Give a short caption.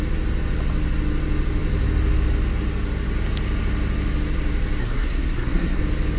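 2008 Ford F-150's 4.6-litre SOHC V8 running steadily at a raised idle of about 1500 rpm, held up by the scan tool's EVAP holding-vacuum test.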